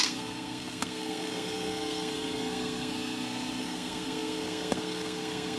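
Steady hum of a 3D printer's hot end and extruder at work, from the small heatsink cooling fan and the extruder stepper motor, as ABS is pushed through the all-metal nozzle. A brief sharp sound comes just after the start, and faint ticks come now and then.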